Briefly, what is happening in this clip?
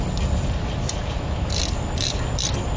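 Half-inch ratchet tightening the shear-pin bolt on a post hole digger gearbox.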